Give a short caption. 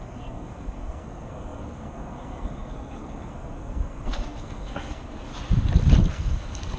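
Low rumbling wind on the microphone with a couple of sharp knocks.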